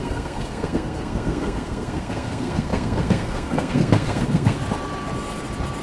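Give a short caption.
Swaraj Express passenger train running on the track, heard from inside a coach: steady wheel-on-rail rumble with scattered sharp clicks of wheels over rail joints.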